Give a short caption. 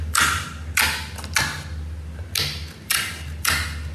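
Fingertips poking into clear slime, each poke giving a sharp pop.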